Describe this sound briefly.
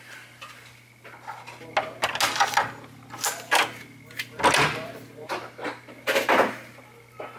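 Hotel room door's lever handle and key-card lock being worked.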